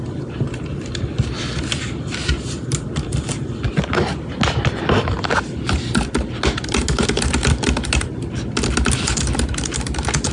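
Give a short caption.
Hands handling and tapping on a sticker-covered laptop lid: occasional sharp taps between stretches of rustling and scratching.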